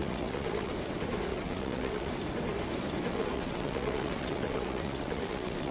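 A German U-boat's diesel engines running steadily in the engine room, with a close, loud, rhythmic mechanical clatter.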